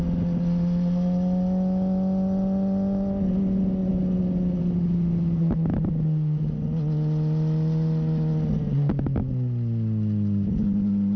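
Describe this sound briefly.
BMW S1000R's inline-four engine running hard on the throttle.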